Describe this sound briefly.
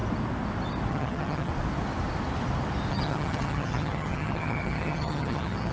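Light rain falling steadily, with low rumbling underneath and occasional short bird chirps.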